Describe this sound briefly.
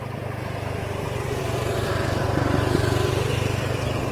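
A motor vehicle passing by.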